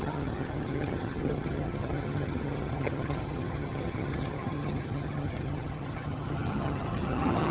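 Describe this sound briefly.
A motor vehicle passes close by over a steady hum of town traffic.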